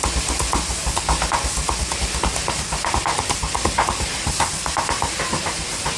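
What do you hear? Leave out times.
Knife mincing red chillies, garlic and ginger on a round wooden chopping board.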